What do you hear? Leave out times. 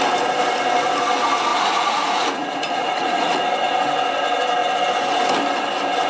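Powered hole cutter spinning in a machine spindle and cutting through square steel tubing.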